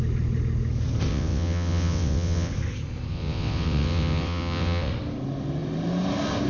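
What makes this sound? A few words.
4x4 engine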